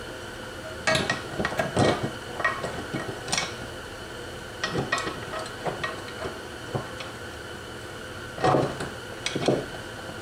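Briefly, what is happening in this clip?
Steel roller chain and clutch plates clinking and clicking against an aluminium scooter engine case as the primary chain and clutch are fitted by hand: a string of irregular light clicks with a few sharper knocks.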